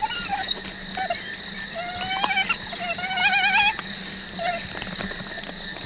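African wild dogs feeding on a fresh impala lamb kill, giving a string of short, wavering, high twittering calls, busiest in the middle, as they jostle over the carcass. A steady high insect drone runs underneath.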